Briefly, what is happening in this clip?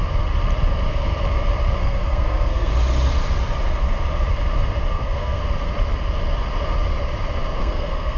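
Wind rumbling on the microphone, with tyre and road noise, while riding a gravel bike.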